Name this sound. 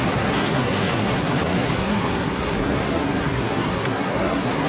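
ocean waves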